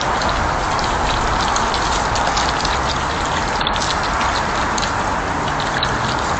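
Several European badgers feeding close to a trail camera: many faint, irregular crisp clicks of chewing and crunching food over the steady hiss of the camera's microphone. The sound drops out for an instant near the end.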